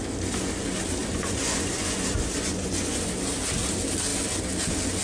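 Disposable plastic food-handling gloves crinkling and rustling while rinsed, wet raw chicken wings are lifted from a plastic bowl and laid on paper towels, with a few light ticks and taps.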